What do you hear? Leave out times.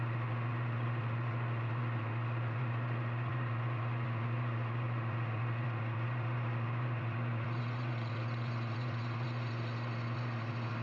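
Metal lathe running steadily with a strong low hum, turning a disc between centers while a plain cutoff tool takes light cuts.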